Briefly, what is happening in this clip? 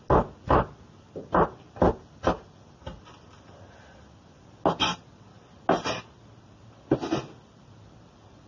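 Kitchen knife dicing Roma tomatoes on a wooden cutting board.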